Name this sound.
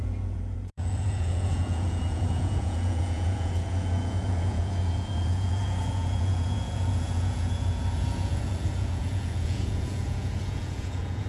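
train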